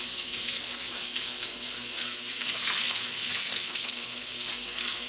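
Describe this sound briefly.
Kitchen tap running into a stainless steel sink as a small stainless steel saucepan is rinsed under the stream.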